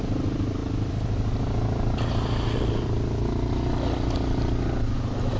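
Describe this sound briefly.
ATV engine running hard under load, pulling the quad through creek water and up a steep bank out of it.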